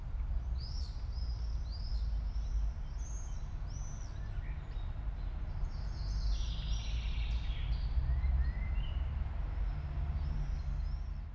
all the mornings of the ... - jul 8 2013 monday 07:03
Maribor, Slovenia, July 2013